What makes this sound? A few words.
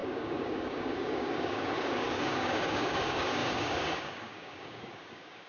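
train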